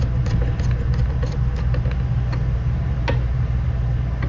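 Light, scattered metal ticks and clicks of a Phillips screwdriver turning a small screw snug into a CPU-cooler mounting bracket, with one sharper click a little past the three-second mark, over a steady low hum.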